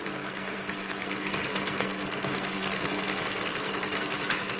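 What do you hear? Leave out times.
Typical GC6240 twin-needle industrial sewing machine running and stitching continuously: a rapid, even chatter of needle strokes over a steady motor hum.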